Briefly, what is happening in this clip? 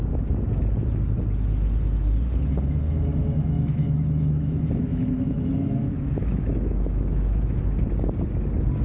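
Car engines running as show cars drive off one after another, each a low engine note that comes and goes.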